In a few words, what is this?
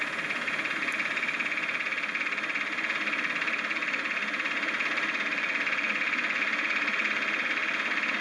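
hiss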